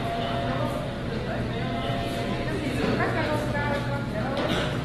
二水火車站, 彰化縣二水鄉 - In the station hall
In the station hall, lunar New Year
Binaural recordings, Sony PCM D100+ Soundman OKM II
Changhua County, Taiwan, 15 February 2018